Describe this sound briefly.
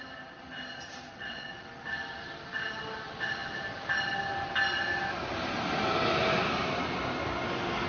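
Amtrak train led by a Siemens ACS-64 electric locomotive approaching along the platform track.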